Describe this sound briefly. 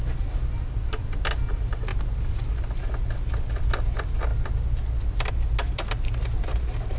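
Phillips screwdriver backing out the small screws that hold an all-in-one computer's back plate: scattered light clicks and ticks of metal on metal, over a steady low hum.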